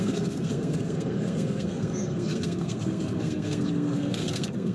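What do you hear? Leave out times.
Steady road and engine noise inside a moving police patrol car, with a faint siren wail gliding up and down behind it.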